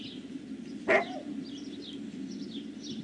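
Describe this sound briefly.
Small birds chirping repeatedly over a steady low hum.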